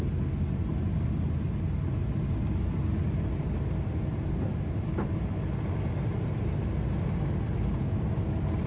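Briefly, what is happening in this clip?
Boeing 777-300ER's GE90 engines at takeoff thrust heard from inside the cabin over the wing: a loud, steady, low rumble through the takeoff roll and lift-off.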